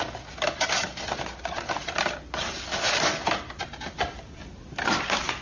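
Cardboard box and small sample packets being handled and emptied: irregular rustling and clicking, with sharper knocks about three seconds in and again about five seconds in.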